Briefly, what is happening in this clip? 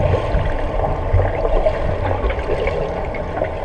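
Muffled water heard from a camera held underwater in a swimming pool: a steady gurgling wash stirred by swimmers.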